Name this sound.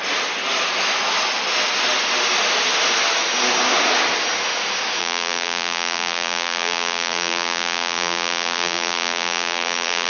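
factory machinery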